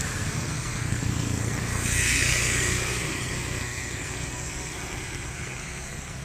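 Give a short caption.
Outdoor background noise: a low steady hum with two swells of hiss.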